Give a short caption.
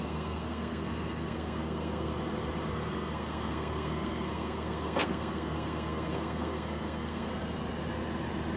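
John Deere 310SJ backhoe loader's diesel engine running steadily under load while the backhoe digs soil, with a few sharp knocks from the bucket and boom.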